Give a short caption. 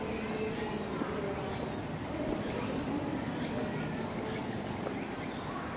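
Insects chirring steadily, with a fast, high pulsing trill over a continuous high hum.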